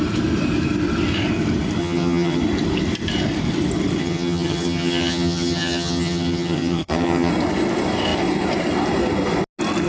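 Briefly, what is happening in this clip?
Steady loud sizzle of batter-coated fritters deep-frying in a large iron kadai of hot oil, stirred and lifted with a slotted metal skimmer.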